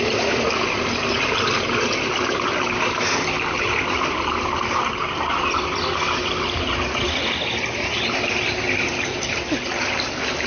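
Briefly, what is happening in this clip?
Swimming pool water trickling steadily into its grated overflow gutter, with a faint steady hum under it.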